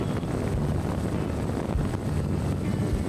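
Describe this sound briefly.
DJI F550 hexacopter's six electric motors and propellers buzzing, heard from the camera on board, the pitch stepping up and down as the throttle changes. Wind rushes over the microphone, and a thin steady high whine runs underneath.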